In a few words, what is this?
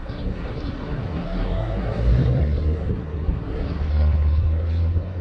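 vehicle engine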